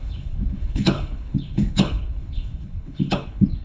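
Irregular sharp knocks and clatters of kitchen utensils and chopped fruit, about five in four seconds, as red apple pieces are added to the fruit drink.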